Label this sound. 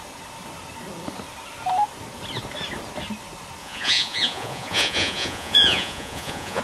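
animal calls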